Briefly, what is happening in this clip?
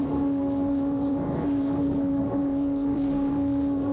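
Small electric motor and propeller of a homemade radio-controlled airplane droning at a steady pitch in flight, with rushing wind noise.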